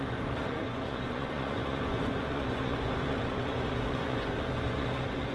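Crane truck's diesel engine running steadily, driving the hydraulics of its truck-mounted loader crane.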